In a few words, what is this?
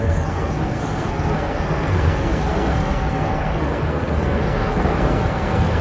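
level crossing bell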